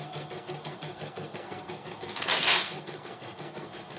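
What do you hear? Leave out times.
CNY E900 computerized embroidery machine stitching a design, its needle running in a steady, rapid rhythm. Several short, louder bursts break in along the way.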